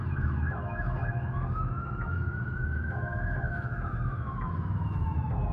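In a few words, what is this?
siren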